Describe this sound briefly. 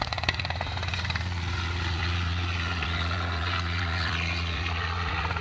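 Robinson R22 helicopter flying low-level manoeuvres: the steady low drone of its piston engine and two-blade rotor.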